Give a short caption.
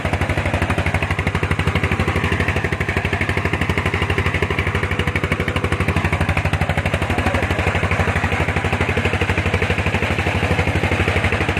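A fishing boat's diesel engine running steadily, with a fast, even knocking beat.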